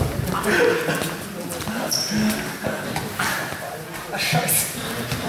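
Indistinct chatter and laughter from a group of men, with a few knocks of footsteps on a hard floor.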